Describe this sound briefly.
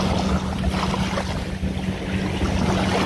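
Sea water washing and lapping.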